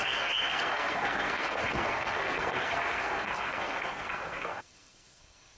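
Congregation applauding, slowly fading, then cut off abruptly about four and a half seconds in.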